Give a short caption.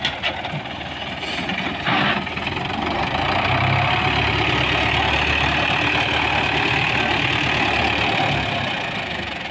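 Belarus 510 tractor's diesel engine running steadily while working.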